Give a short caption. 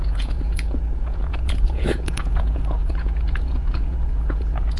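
Close-miked chewing of soft boiled eggs and century eggs: wet mouth sounds and irregular small clicks as she chews and swallows, over a steady low hum.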